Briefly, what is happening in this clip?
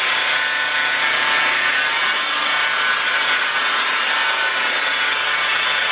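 Electric rotary polisher running steadily, its pad buffing the paint of a car body panel, with a steady motor whine under the rubbing.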